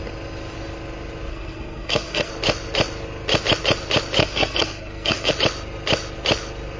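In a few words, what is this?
airsoft gun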